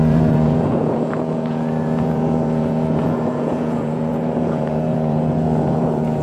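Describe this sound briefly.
RC model Shinden fighter's rear pusher propeller and motor running steadily at taxi speed, a constant pitched engine drone with many overtones.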